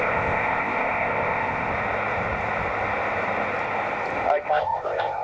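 Steady hiss of band noise from a portable 2 m SSB transceiver's speaker, held within the radio's narrow voice passband. A voice comes through the radio about four and a half seconds in.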